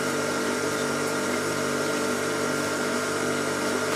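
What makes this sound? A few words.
pressure washer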